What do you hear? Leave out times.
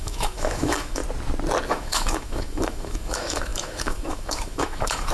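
A person eating by hand close to a clip-on microphone: steady chewing and biting of mouthfuls of Isan mok kai (chicken with dill) and fresh vegetables, with many crisp crunches.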